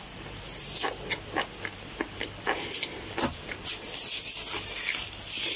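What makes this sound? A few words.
chewing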